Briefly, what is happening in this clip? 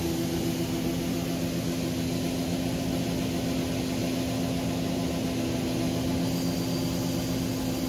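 John Deere 9500 combine running steadily while unloading, its engine and unloading auger making a steady drone with several hum tones. Over it is a strong hiss of shelled corn pouring from the auger spout into the grain wagon.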